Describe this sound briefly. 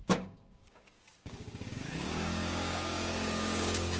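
Several sharp metal clicks and knocks from a tubular steel wheel chock being set onto its keyed shoulder-bolt mounts on a wooden trailer deck.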